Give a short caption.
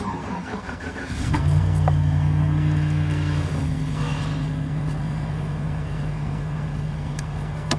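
2010 Chevy Silverado cold-started in sub-zero weather after sitting a while.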